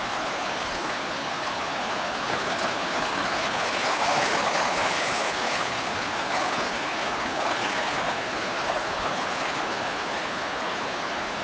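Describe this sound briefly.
Sea surf washing against a rocky shore.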